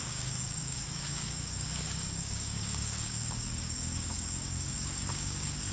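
Forest insects keeping up a steady, unbroken high-pitched buzz, with a low rumble underneath and a few faint ticks.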